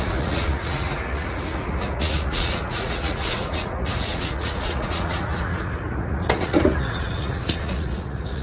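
A hand sweeping and rubbing flour and cornmeal across a metal tabletop, a scratchy swishing in quick repeated strokes. About seven seconds in, a brief knock with a short metallic ring as a stainless steel mixing bowl is picked up.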